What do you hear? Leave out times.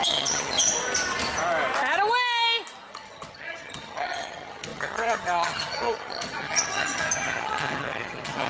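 Gym sounds of a basketball game in play: a ball dribbling and bouncing on the hardwood court under a constant hubbub of spectator voices in a large hall.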